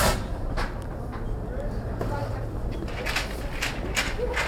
Marktstand wird abgebaut. Große Bergstraße. 31.10.2009 - Große Bergstraße/Möbelhaus Moorfleet
SEB Geldautomat-Haspa
Hamburg, Germany, 31 October 2009, 15:34